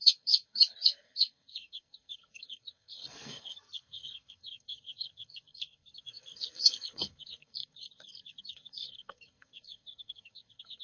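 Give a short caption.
A group of day-old Australorp chicks peeping without a break.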